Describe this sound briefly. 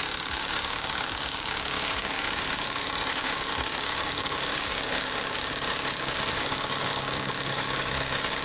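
Impact wrench hammering continuously, without a pause, as it runs out a seized bolt that has been heated red hot and keeps trying to bind.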